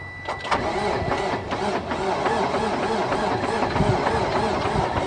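Freightliner semi truck's starter motor cranking the diesel engine off a 24-volt jump box: a few clicks, then a steady whirring from about half a second in, without the engine catching. The weak batteries and dirty cables are why it will not start.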